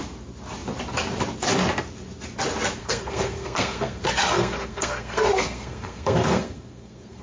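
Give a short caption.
Cardboard box and packaging rustling and scraping.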